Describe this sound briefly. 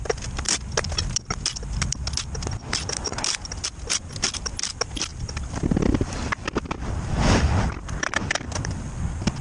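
Metal tools and steel hub parts clinking and knocking as a truck's front wheel hub is taken apart.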